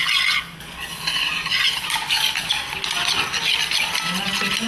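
Metal spatula stirring and scraping in a metal bowl as polymethylmethacrylate bone cement is mixed by hand from its powder and liquid components: an irregular scraping with light metallic clicks, easing off briefly about a second in.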